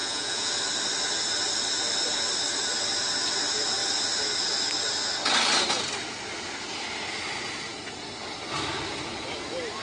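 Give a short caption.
Steady high-pitched steam hiss from a 4-4-0 replica steam locomotive.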